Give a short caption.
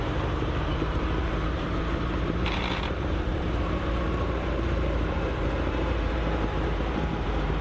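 Massey Ferguson 35 tractor engine running steadily while the tractor drives slowly.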